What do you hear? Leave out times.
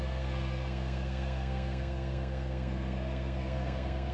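Vermeer CTX160 mini track loader's engine running at a steady, unchanging speed while the machine works a stump with its stump bucket.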